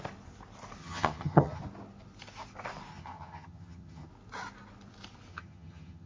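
Paper pages of a paperback book being turned and handled, rustling in several short sweeps, with one sharper tap about one and a half seconds in.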